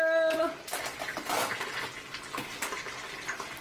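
Meatballs in thick gravy stirred in a pan with metal tongs: wet, splashy noise with scattered small clicks. A voice holds a single note for the first half-second or so before the stirring is heard.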